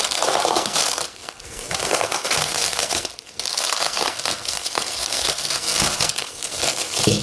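Clear plastic wrap crinkling and crackling as it is handled and pulled off a potted bonsai, with brief lulls about one and three seconds in. A low thump comes near the end.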